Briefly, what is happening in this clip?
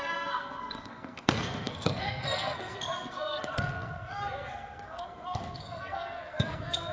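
Volleyball play on an indoor court.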